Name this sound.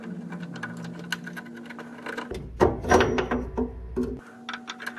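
cordless ratchet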